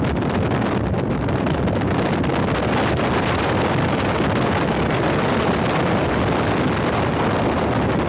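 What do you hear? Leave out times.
A motorboat running steadily underway, with a loud, even rush of wind on the microphone.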